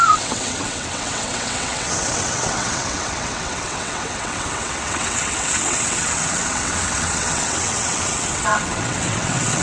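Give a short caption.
Floodwater of a swollen river rushing steadily past.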